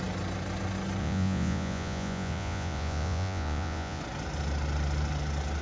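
JCB 214 Series 3 backhoe loader's four-cylinder diesel engine idling, a steady low hum that shifts lower in pitch twice.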